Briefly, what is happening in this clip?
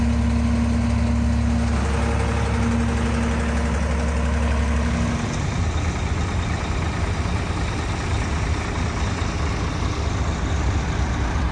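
Heavy truck engine idling steadily with a low hum and a held tone.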